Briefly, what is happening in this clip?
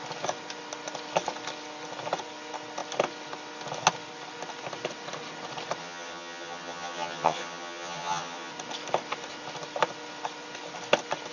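Hand-stitching a leather sheath: a needle pushed through the stitching holes and thread drawn tight, giving irregular small clicks and ticks, with a faint steady hum underneath.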